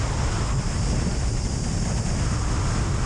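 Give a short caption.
Airflow rushing past a wing-mounted camera on a Duo Discus glider in flight: loud, steady wind noise on the microphone, mostly a deep rumble.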